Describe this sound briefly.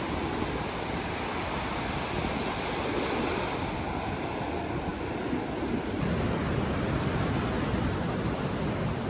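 Surf breaking and washing up a sandy beach in a steady rush.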